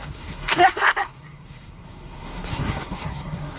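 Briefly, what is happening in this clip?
Plastic ice scraper rasping frost off a truck's window glass in repeated short strokes, over a steady low hum.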